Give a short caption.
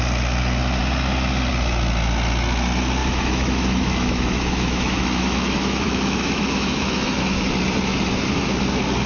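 Mahindra Yuvo 575 tractor's four-cylinder diesel engine running steadily.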